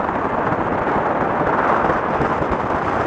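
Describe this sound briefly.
Steady rushing road and wind noise of a moving car, tyres on asphalt with air rushing past, even and unbroken with no engine note standing out.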